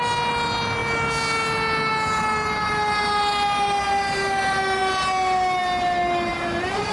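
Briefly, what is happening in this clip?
Fire engine's siren wailing in long, slow falls in pitch.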